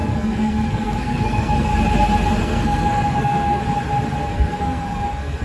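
Koleje Śląskie electric multiple unit pulling out of the platform: a steady electric whine over the rumble of its wheels on the rails, loudest about one and a half seconds in.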